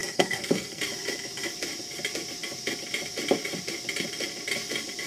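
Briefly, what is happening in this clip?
A twin model steam plant running on live steam, a hypocycloidal (Cyclope) engine and a Vulcan beam engine: a steady hiss of steam with fast, even mechanical clatter from the running engines. A few sharper clicks come along the way.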